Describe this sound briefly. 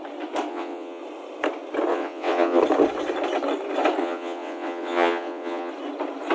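JCB backhoe loader working: its engine runs steadily while the backhoe bucket scrapes and breaks up slabs of old asphalt road surface.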